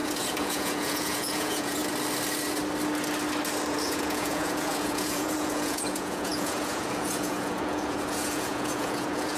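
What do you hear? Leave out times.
Large industrial lathe running: a steady hum holding one pitch, with a hiss and many scattered faint ticks over it.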